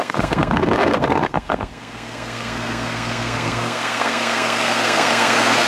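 Air-conditioning condenser unit running: a steady low electrical hum from the compressor under a rush of air that grows gradually louder from about two seconds in. Handling clatter and knocks come over the first two seconds.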